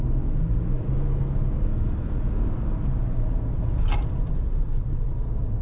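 In-cabin sound of a 2022 Toyota Tundra's 3.5-litre twin-turbo V6 accelerating from about 45 mph, heard as a steady low rumble mixed with road noise. The factory engine sound enhancement through the speakers is switched off, so this is the real engine, relatively quiet.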